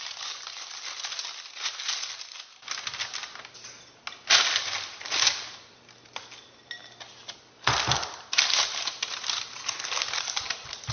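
Parchment paper crinkling and rustling as it is pressed into a glass baking dish. Then a dry, crumbly crust mixture is tipped in from a bowl and patted down by hand, with a single knock about seven and a half seconds in.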